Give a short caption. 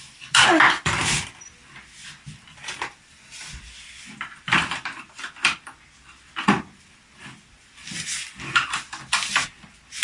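Plastic toy house pieces and small toy figures clicking and knocking against each other and a wooden tabletop as they are handled. The knocks are scattered.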